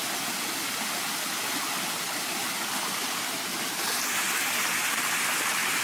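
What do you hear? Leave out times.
Torrential rain pouring down on a swimming pool, mixed with the splashing of the pool's rock waterfall, as a steady hiss of water.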